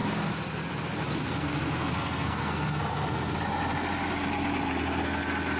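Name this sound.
tractor engine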